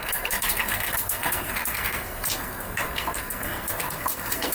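Whole black mustard seeds and dried red chillies frying in hot mustard oil in a kadai: the seeds splutter with many irregular sharp pops and crackles as the tempering (phoron) fries.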